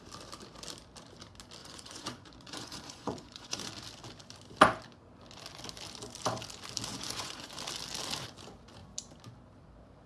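Plastic zip-lock bags crinkling and rustling as they are handled and opened, with a few light clicks and one sharp knock about halfway through; the rustling dies down near the end.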